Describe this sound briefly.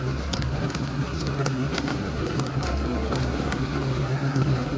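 Heavy rain beating on a car's windshield and roof, heard from inside the cabin: a dense hiss with many sharp drop hits, over the steady low hum of the car.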